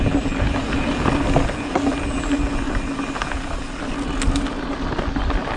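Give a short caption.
Mountain bike riding along a leaf-covered dirt singletrack.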